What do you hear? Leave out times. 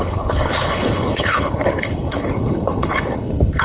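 Chicken curry cooking in a pot over a small wood fire as it is stirred with a spoon.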